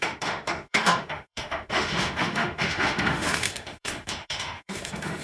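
Hands handling a chrome beer-tap handle and its plastic bag at a stainless steel flow-control tap: a run of irregular rustles, clicks and light knocks.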